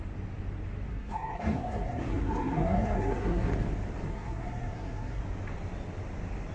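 Two-tone door chime on a metro train, a high note followed by a lower one, sounding three times as the sliding doors open with a clunk. The train's low steady hum runs underneath.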